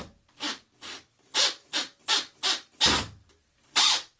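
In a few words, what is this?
cordless drill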